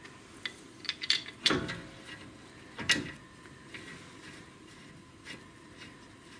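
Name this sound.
brake caliper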